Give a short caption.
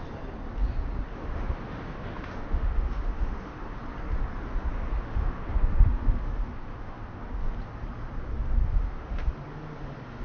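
Two motor vehicles passing by one after the other, each swelling up and fading away.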